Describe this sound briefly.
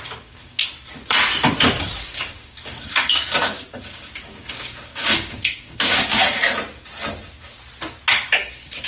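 Irregular clunks, knocks and scraping as a fuel tank is worked down from under a Jeep and its hoses are freed by hand and with tools, with rustling of clothing against the floor between the knocks.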